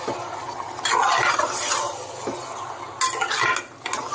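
A metal spatula stirring chicken and onion masala in a pressure cooker. A scraping stir comes about a second in, then a few sharp clinks of the spatula against the pot's side near the end.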